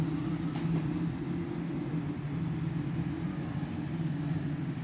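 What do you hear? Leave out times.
A steady low hum runs throughout, with faint voices in the background.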